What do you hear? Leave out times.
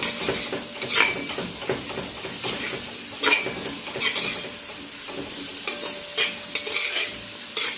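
A metal spoon stirring sautéing carrots, tomatoes and onions in a large metal pot, scraping and knocking against the pot in irregular strokes. The vegetables give a light sizzle underneath.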